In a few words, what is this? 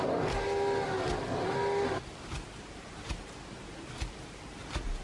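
kitchen knife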